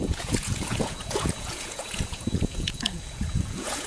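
Muddy river water splashing and sloshing as elephants, a baby among them, thrash and wade in it, with irregular low thumps and short crackles of spray.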